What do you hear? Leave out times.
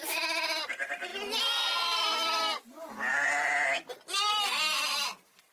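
Hogget (yearling lamb) bleating over and over in loud, quavering calls.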